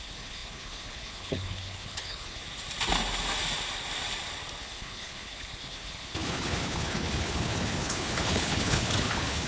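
Rushing river and stream water, a steady noisy wash, with a splash into the water about three seconds in. The rush of water gets suddenly louder about six seconds in.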